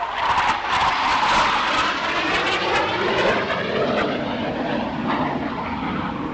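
BAE Hawk T1 jet trainer's Adour turbofan as the aircraft flies past. The jet noise swells to its loudest about a half to one and a half seconds in with a sweeping, phasing whoosh, then fades slowly as the jet climbs away.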